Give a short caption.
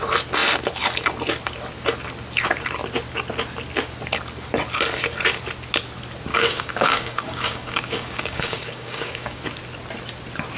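A person eating rice noodles in curry with fresh greens.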